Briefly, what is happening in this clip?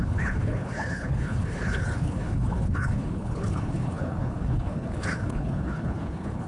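Waterbirds calling in short, repeated calls over a steady low rumble.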